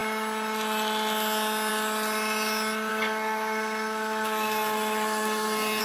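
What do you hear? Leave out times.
Wood spindle moulder (shaper) running without cutting: a steady, even machine whine.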